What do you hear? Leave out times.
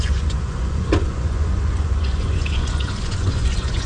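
A knife peeling and trimming an onion by hand: scattered small clicks and crackles of the dry skin, over a steady low rumble.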